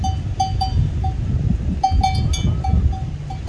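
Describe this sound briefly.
Bells on a flock of sheep and goats clinking and jingling irregularly as the animals move.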